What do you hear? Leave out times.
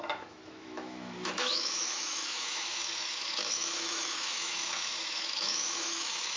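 A table saw runs steadily while a piece of wood is fed across the blade again and again.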